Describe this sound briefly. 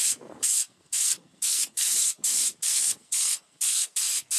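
Compressed-air spray gun, screwed onto a U-POL Raptor bedliner bottle, hissing in short bursts as the trigger is pulled and released to lay on textured bedliner. There is one longer burst and a pause.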